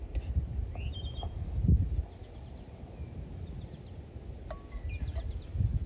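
Outdoor ambience: wind rumbling on the microphone, with a dull low thump about one and a half seconds in. A small bird calls in several quick runs of short, high chirps.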